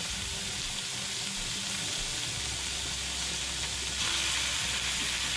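Raw chicken pieces sizzling in hot oil with sautéed onion, garlic and ginger in a stainless steel pot: a steady frying hiss that gets louder about four seconds in as more chicken goes in. A brief low thump comes at the very start.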